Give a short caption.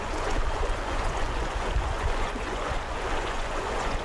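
Shallow creek rushing steadily over rocks and boulders, with a low rumble underneath.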